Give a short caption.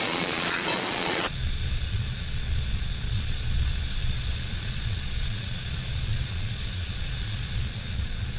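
Car factory machinery ambience: a steady droning hum and hiss that changes abruptly several times.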